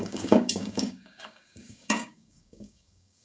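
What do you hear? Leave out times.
Wooden spoon scraping cake batter out of a stainless steel bowl and knocking against the metal bowl and cake tin.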